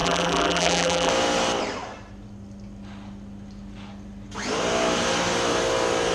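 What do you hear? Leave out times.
Electric pressure washer running and spraying: the pump motor and water jet hitting the dirtbike's front wheel and concrete.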